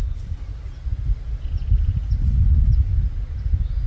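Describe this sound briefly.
Three sharp cracks with a short ring after each, from shots of a .357 Western Rattler big-bore air rifle firing slugs at a coconut 50 yards off, heard from the target end.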